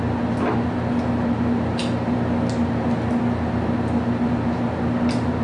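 Eating noodles with a fork: scattered faint clicks and smacks of fork and mouth, over a steady low hum.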